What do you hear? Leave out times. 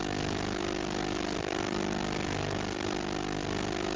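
Steady machine drone: several unchanging low hum tones over a constant hiss.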